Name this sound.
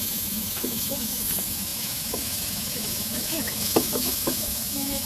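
frying meat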